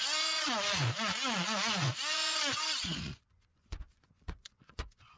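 Handheld electric rotary tool running for about three seconds, its pitch dipping and climbing again and again as it bites into wood, then switched off; a few sharp knocks and scrapes around it.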